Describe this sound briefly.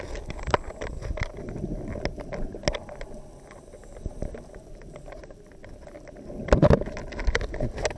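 Underwater sound of a scuba diver breathing through a regulator.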